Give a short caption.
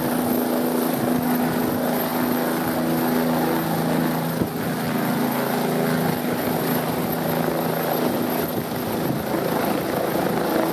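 Bell 427 twin-turbine helicopter lifting off and climbing overhead: loud, steady rotor noise and turbine whine.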